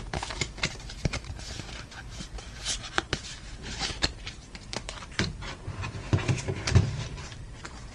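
Yu-Gi-Oh! trading cards handled one by one: irregular soft clicks and brief slides as cards are flicked off the stack and laid down, with a few duller knocks near the end.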